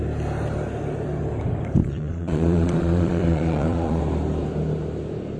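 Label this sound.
engine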